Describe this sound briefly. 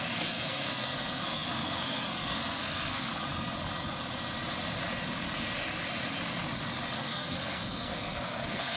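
Airbus Helicopters AS355F2 Ecureuil 2 (twin Allison C20F turboshafts) running on the ground with its main rotor turning, a steady loud engine and rotor noise with a thin high-pitched turbine whine on top.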